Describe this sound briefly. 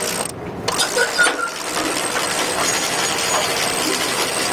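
Sailboat cockpit winch being cranked to haul in the mainsail outhaul, its pawls ratcheting.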